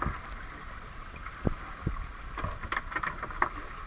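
Steady hiss of wind and sea on an open boat, with about half a dozen irregular knocks and clicks as a bent fishing rod and spinning reel are worked against a hooked fish.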